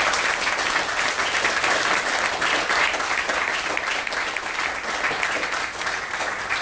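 An audience applauding, many hands clapping at a fairly steady level.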